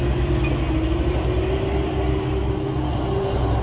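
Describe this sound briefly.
Diesel engines of heavy construction machinery running steadily: a low rumble under a constant drone that wavers a little in pitch.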